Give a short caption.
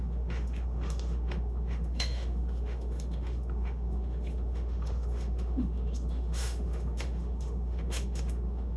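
People eating instant noodles close to the microphone: chewing and slurping, with scattered short clicks of chopsticks and a spoon against bowls, over a steady low hum.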